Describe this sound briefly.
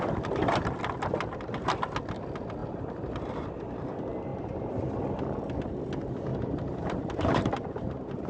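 Golf cart driving on a snow-covered road: a steady rumble of the cart and its tyres on snow, with several sharp knocks and rattles along the way.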